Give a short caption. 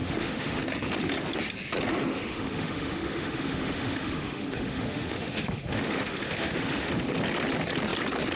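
Mountain bike riding fast down a dirt trail: tyres rolling and rumbling over the dirt, the bike rattling over roots and rocks, with a few sharper knocks from hard bumps late in the run.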